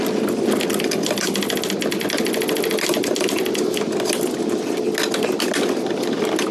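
Ratchet clicking in quick, even runs as the bolts of a new auxiliary belt tensioner are tightened, with a few sharper single clicks of the tool against metal.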